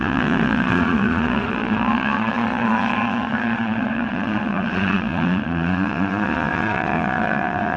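Several streetstock race car engines running hard in a race, their pitch rising and falling as the cars lap the track.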